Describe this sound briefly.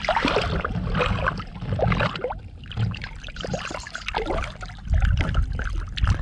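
Water splashing and sloshing as a largemouth bass, held by the lower jaw at the surface, kicks in the water while it is being released.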